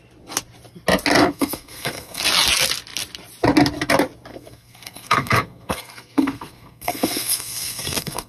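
Plastic wrap being torn and pulled off a cardboard box: a string of irregular crinkling rips and rustles with short pauses between them.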